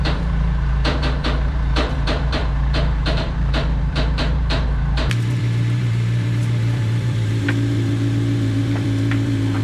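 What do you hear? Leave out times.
Telehandler engine running steadily as it lifts a large framed wall.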